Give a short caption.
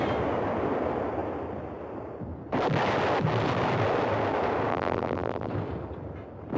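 Explosions from a battlefield bombardment.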